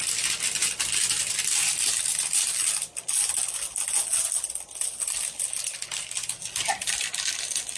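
Small plastic bags of diamond-painting drills crinkling as they are handled and sorted, an irregular run of crackles throughout.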